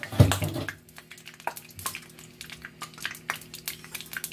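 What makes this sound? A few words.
frying food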